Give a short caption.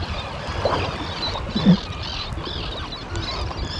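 A flock of seabirds calling without pause over the water, a dense high chatter.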